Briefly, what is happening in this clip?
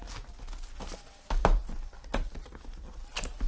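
A trading-card hobby box being torn open and its foil-wrapped packs handled: crinkling and tearing throughout.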